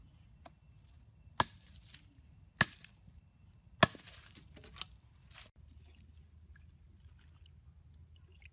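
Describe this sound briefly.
A small hatchet chopping a green bamboo pole against a wooden log.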